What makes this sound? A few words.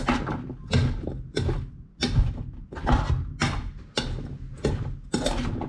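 spoon stirring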